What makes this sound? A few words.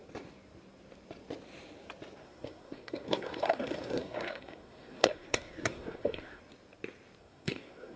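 paintball gun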